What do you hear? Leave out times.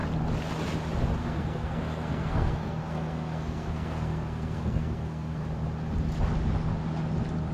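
Sea waves washing and splashing against concrete breakwater blocks, with wind buffeting the microphone.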